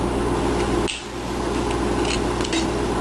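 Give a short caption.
Small carving knife slicing chips from a wooden figure: a few scattered sharp snicks and clicks.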